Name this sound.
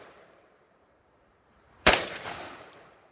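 pistol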